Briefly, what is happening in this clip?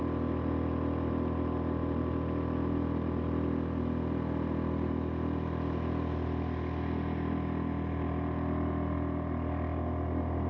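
Suzuki 2.5 HP four-stroke outboard motor, a small single-cylinder engine, running steadily at full throttle and pushing a small boat at top speed.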